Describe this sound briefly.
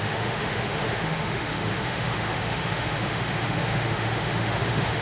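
Truck driving on a rough dirt road.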